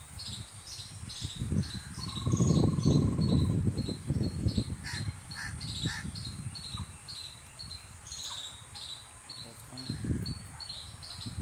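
Insects chirping in a high, repeating pattern, with bursts of low rumbling noise on the microphone that are loudest about two to four seconds in. A short, steady whistle-like tone sounds twice, about two seconds in and near the end.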